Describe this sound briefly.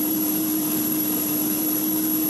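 Jet engines of an Airbus A320-family airliner running at taxi power: a steady engine noise with a low hum and a high whine over it, unchanging throughout.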